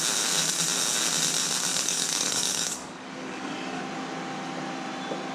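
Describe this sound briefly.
Electric arc welding on a steel frame.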